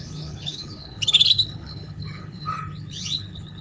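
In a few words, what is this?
canary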